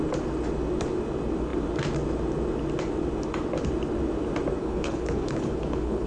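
Sparse, irregular computer keyboard keystrokes and clicks as code is copied and pasted in a text editor, over a steady low background hum.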